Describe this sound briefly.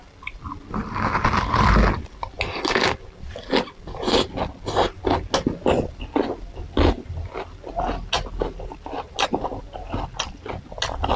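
Close-miked chewing and crunching of a lettuce and fresh-herb wrap filled with Banhchheav, the crisp Khmer rice-flour crepe.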